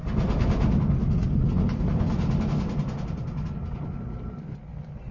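Electrolux top-loading washing machine's motor starting up and driving the belt and transmission pulley in a spin test. It makes a loud, low whir with a fast rattle in it, starts about a third of half a second in, and eases off gradually. The motor has the strength to start a spin.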